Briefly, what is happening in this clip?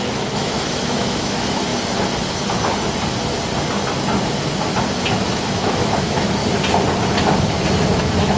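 Steady low rumble of an underground metro station.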